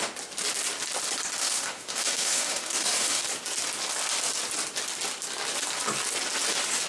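Clear plastic bag crinkling and rustling in irregular bursts as a T-shirt is worked out of it. The rustling dies down about six and a half seconds in, and a single short sharp knock follows about a second later.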